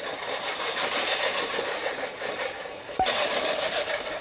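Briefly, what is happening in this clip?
Manual push reel mower whirring and clattering as its spinning reel blades cut grass.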